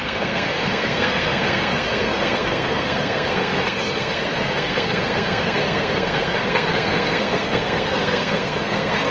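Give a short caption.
Freight train cars rolling past close by, steel wheels clacking and rumbling over the rails.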